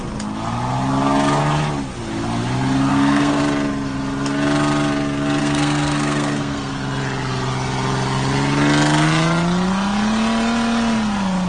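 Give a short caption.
A truck engine revving over and over, its pitch rising and falling in repeated swells, as if straining to pull free.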